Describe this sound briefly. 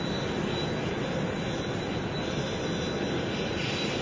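Steady turbine whine and rush from a parked Embraer E190 jet, with a thin high tone held over the noise.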